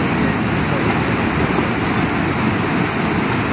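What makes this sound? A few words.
ambient noise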